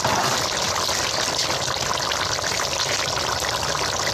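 Chickpea curry bubbling at a boil in a large open pot as its liquid cooks down, a steady seething with scattered small pops and one sharper click about a quarter second in.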